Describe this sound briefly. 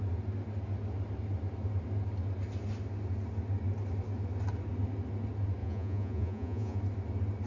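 A steady low rumble.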